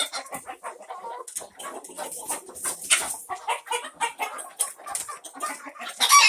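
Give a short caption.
A barnyard flock of chickens.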